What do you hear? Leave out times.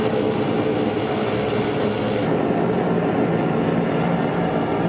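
War-film soundtrack played loud through a large multi-speaker home theatre: a steady, heavy drone of bomber aircraft engines.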